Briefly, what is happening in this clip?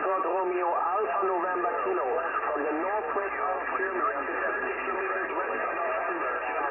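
A pileup of many CB stations talking over one another on single sideband (27.385 MHz, lower sideband), received by long-distance skip and heard through the radio's speaker. The voices overlap without a break and sound narrow and thin, with nothing above about 3 kHz.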